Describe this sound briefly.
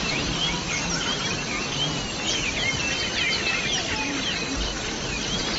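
Many birds calling over one another, a steady stream of short chirps that rise and fall in pitch, over faint outdoor background noise.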